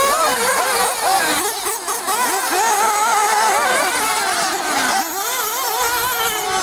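Several 1/8-scale off-road RC race cars' motors whining together, each pitch rising and falling quickly as the cars throttle up and brake around the track.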